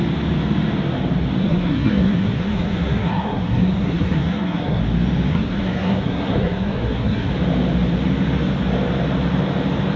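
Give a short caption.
Off-road 4x4's engine running steadily with little change in pitch, with a continuous noise haze over it.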